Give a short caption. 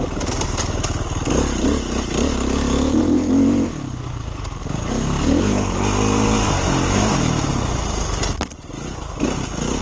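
KTM enduro motorcycle engine, heard from the rider's seat, revving up and down again and again as the throttle is worked and gears change on a rough dirt trail.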